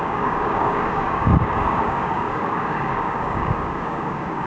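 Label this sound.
road traffic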